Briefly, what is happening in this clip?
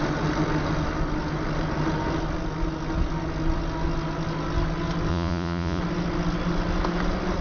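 Electric bike motor whining steadily while riding at speed, its pitch rising and falling gently with speed, over low wind rumble on the microphone.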